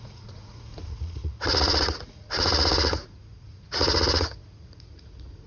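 Airsoft rifle firing three short full-auto bursts of about half a second each, the last one about a second after the second.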